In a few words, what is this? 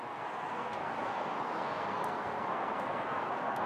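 traffic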